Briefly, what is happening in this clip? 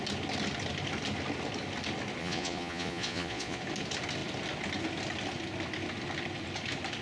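Model railway trains running along the layout's track: a steady rolling rumble with scattered sharp clicks of wheels on rail.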